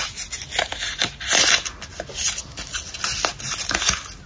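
A sheet of origami paper being folded and flattened by hand: faint crinkles and rustles with small crackles, a little louder about one and a half seconds in.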